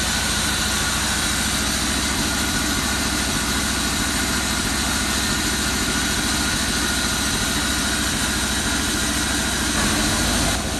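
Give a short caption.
Band sawmill's engine running steadily, not under cutting load while the log is being positioned.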